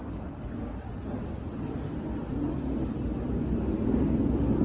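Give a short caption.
Aircraft passing overhead, heard from inside a large store.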